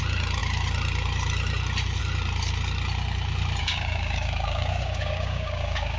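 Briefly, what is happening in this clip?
Mahindra Yuvo Tech+ 415 DI tractor's diesel engine running steadily under load as it pulls a nine-tine cultivator through dry soil.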